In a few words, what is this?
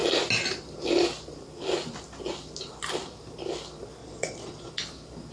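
eating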